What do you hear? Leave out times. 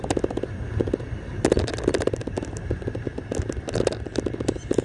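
Golf cart driving along a paved road: a steady high whine and low hum, with frequent crackling and rattling clicks over the top.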